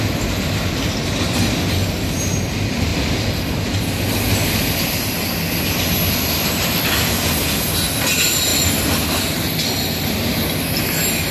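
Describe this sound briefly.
Double-stack intermodal freight train's container well cars rolling past, a steady rumble of steel wheels on rail with brief high wheel squeals several times.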